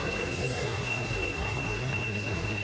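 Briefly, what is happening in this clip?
Loaded double-stack intermodal well cars rolling past on a curve: a steady rumble of steel wheels on the rails, with wheel squeal against the rail.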